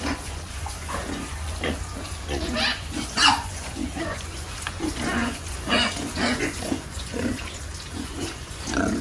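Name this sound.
pig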